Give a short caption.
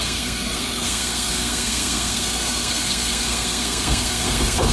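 Kitchen tap water running steadily into a sink.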